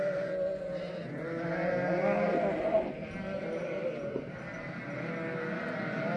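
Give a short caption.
A flock of sheep, ewes and young lambs, bleating continuously, with many calls overlapping.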